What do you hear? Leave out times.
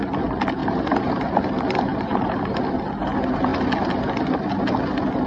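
Heavy thunderstorm rain pouring steadily, a dense hiss with many small ticks of drops striking close by.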